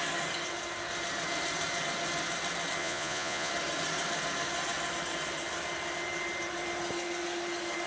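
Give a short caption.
Rhino 3000 lb electric winch running with no load, winding its steel cable in while the cable is held under light hand tension: a steady motor whine.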